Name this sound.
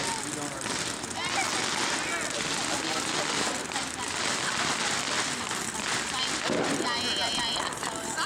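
firework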